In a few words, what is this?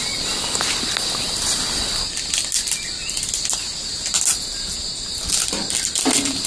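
plastic sachet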